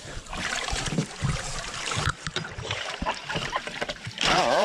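Sea water splashing and sloshing against a small boat's hull as a big blue bone (blackspot tuskfish) is scooped into a landing net. There are two sharp knocks about two seconds in, and a brief wavering cry near the end.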